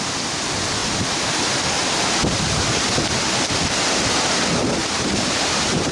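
Hurricane-force wind rushing and buffeting the microphone, with driving rain, as one loud, steady roar of noise. A deeper rumble of wind on the microphone builds from about two seconds in.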